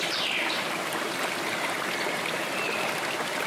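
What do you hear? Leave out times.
A small stream running and splashing steadily over stones.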